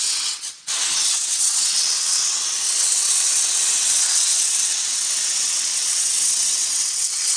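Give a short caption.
Compressed air hissing steadily from an air blow gun nozzle pushed under a motorcycle's rubber handlebar grip.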